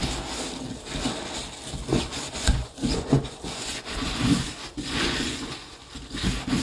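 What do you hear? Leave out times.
A sponge scrubbing a sink basin coated in thick, foamy cleaning paste: continuous wet rubbing in irregular strokes.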